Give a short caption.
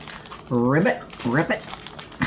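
Clear plastic packaging sleeve of a small diamond painting kit crinkling and crackling as hands work it open to get the kit out. A few short wordless vocal sounds come in between.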